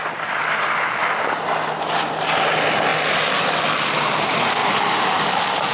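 Pickup truck driving past, its tyre and engine noise swelling to a peak about three seconds in and then fading as it moves away.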